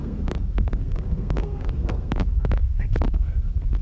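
Irregular sharp clicks and knocks, about three a second, over a steady low rumble: handling noise.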